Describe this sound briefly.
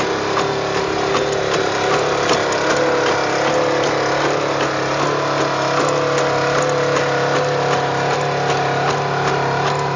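The engine-driven hydraulic power unit of the LS3 Legged Squad Support System, a four-legged robot, running steadily as it walks, a constant drone like a small engine.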